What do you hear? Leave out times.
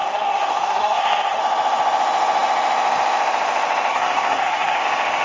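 Electric drive motor and gearbox of an RC scale model Tatra 130 truck whining steadily as it drives its wheels through soft sand.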